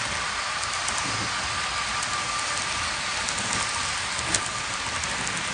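Model trains running on a layout: a steady rolling hiss from the wheels on the track, with a thin steady whine and scattered light clicks.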